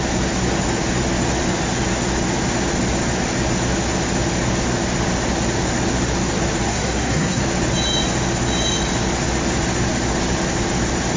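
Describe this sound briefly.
Diesel-electric locomotive of KAI's CC 206 class idling at a standstill: a steady, even engine drone that does not rise or fall.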